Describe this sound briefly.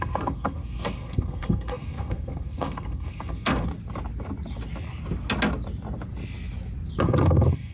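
A Phillips screwdriver turning out the small screws of a license plate light lens: a string of light clicks and scrapes of metal on the screw heads and trim, with one louder thump late on.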